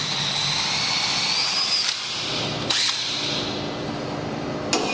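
Cordless drill running a hole saw into a walk-in freezer's wall panel, its motor whine rising slightly before it stops about two seconds in. A couple of sharp knocks follow.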